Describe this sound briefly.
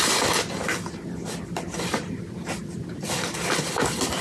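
Hands rummaging inside a paper shopping bag: irregular rustling and crinkling.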